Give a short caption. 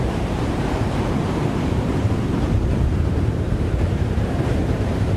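Surf breaking and washing around the boat in the shallows, with wind buffeting the microphone.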